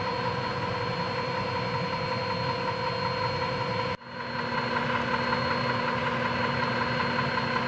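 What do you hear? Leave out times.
HO scale model train running: a steady engine-like hum with several held tones.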